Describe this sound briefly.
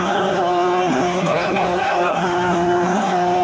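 BMW E36's engine revving hard while the car is drifted around a cone: two long stretches held at high revs with a dip between them.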